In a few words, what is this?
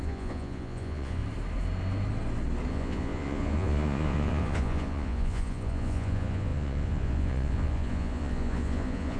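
vehicle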